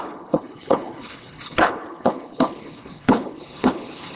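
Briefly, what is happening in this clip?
A mallet beating the young flower stalk of a sugar palm: the first beating of the stalk, a step that readies it for sap tapping.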